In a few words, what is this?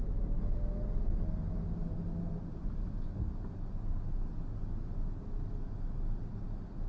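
van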